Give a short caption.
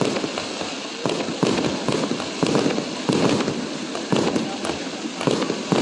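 Fireworks display.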